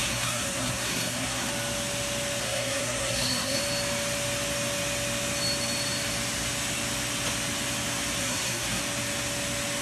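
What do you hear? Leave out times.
Robotic CNC router cell running: a steady machine hum with one constant tone.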